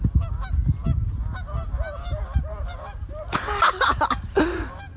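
Geese honking over and over, with a loud burst of harsh honks about three and a half seconds in.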